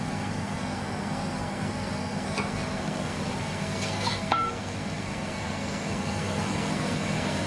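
Steady low hum of workshop machinery, with a few light clicks of metal parts being handled about two and a half and four and a half seconds in.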